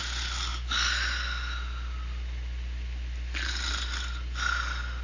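A person making mock snoring sounds: two slow, breathy snores, each a drawn-in breath followed by a breath out, with a pause between them.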